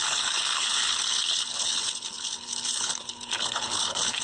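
Aluminium foil crinkling and crackling as it is folded and crumpled by hand into a packet around a bundle of wooden strips.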